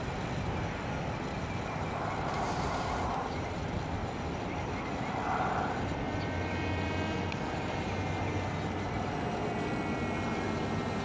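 Radio-controlled flying wing's propeller and motor whining as it flies overhead, the thin whine shifting in pitch through the middle as it passes.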